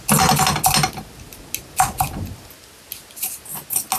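A run of sharp clicks and taps: a quick flurry in the first second, two more clicks about two seconds in, then a few faint ticks.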